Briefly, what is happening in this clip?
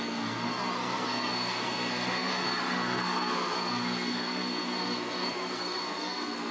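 Vacuum cleaner running steadily.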